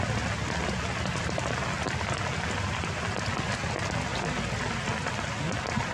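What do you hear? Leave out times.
Steady rain falling through foliage: a constant hiss with many sharp, irregular ticks of heavier drops hitting leaves.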